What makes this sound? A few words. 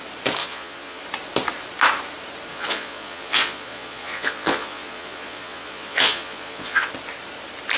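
slime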